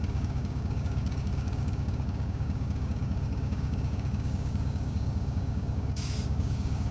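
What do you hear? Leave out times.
Diesel-electric freight locomotive's engine running with a steady low rumble.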